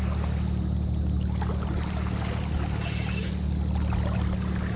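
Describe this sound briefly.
Water lapping and trickling against a small boat's hull, over a steady low hum.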